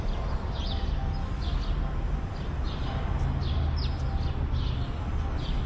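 Birds chirping in the courtyard trees: short falling chirps, about two a second, over a steady low rumble.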